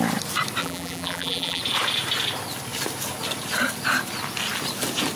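A dog gives one drawn-out whine that falls in pitch and stops about half a second in, followed by faint scattered sounds of the dogs moving about.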